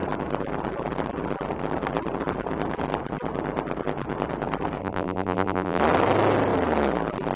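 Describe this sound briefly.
Shelby Cobra's V8 engine running at low speed under a steady rush of noise.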